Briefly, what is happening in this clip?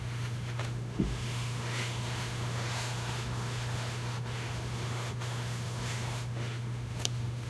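Wet squishing and crackling of a scouring sponge squeezed and scrubbed by hand in a thick paste of Comet cleanser and dish-soap suds.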